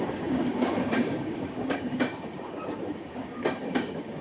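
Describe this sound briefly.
Indian Railways LHB passenger coaches passing close by at speed: a steady rumble with the clickety-clack of wheels striking rail joints, the sharp clicks often coming in quick pairs as each bogie's wheelsets cross.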